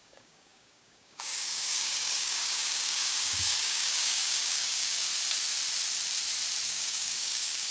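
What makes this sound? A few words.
waffle maker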